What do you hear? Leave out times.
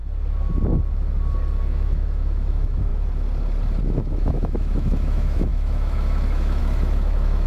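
The diesel engine of a 2002 Freightliner FL60 boom truck idling with a steady low hum.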